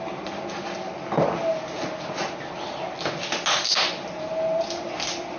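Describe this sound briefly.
Knife work and handling on a deer's lower legs while the shanks are taken off: scattered clicks, scrapes and soft knocks.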